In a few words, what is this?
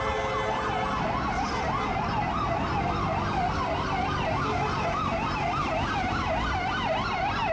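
siren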